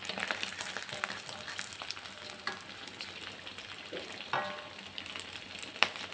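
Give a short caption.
Pieces of ulen (pounded glutinous rice cake) deep-frying in a wok of hot oil, sizzling steadily, while a metal spatula scrapes and knocks against the wok, prising apart pieces that have stuck together. There are many sharp ticks and a couple of brief ringing scrapes.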